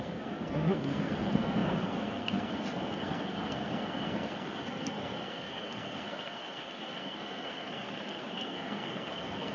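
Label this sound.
wind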